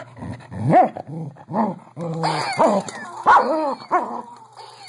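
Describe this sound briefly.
A dog whining and yipping.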